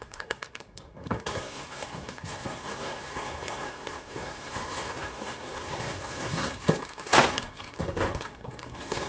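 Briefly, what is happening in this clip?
Clear plastic bags full of Lego pieces crinkling and rustling as they are handled, with a few sharper, louder crinkles spread through.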